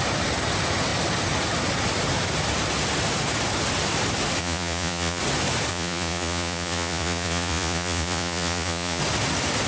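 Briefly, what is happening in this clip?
Janet's Foss, a small waterfall, rushing steadily into its pool.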